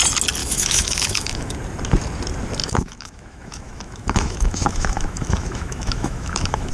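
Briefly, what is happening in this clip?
Small metal objects jingling in three short bursts over a low outdoor rumble.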